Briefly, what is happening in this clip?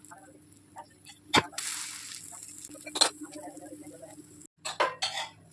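Pancake batter sizzling on a hot oiled griddle.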